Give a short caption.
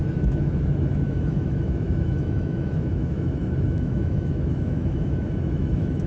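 Cabin noise of a Boeing 737-700 taxiing after landing: the steady low rumble of its CFM56-7B engines at idle thrust, heard from inside the cabin.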